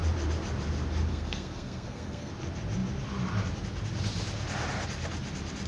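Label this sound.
felt-tip pen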